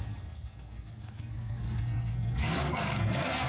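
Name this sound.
car engine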